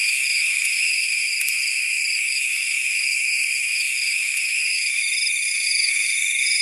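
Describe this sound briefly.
Night chorus of insects and frogs: steady, layered high-pitched trilling.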